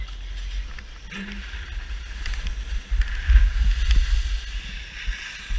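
Skis sliding and scraping over groomed snow as the skier glides downhill, with wind rumbling on the camera's microphone that grows louder in the middle as speed picks up.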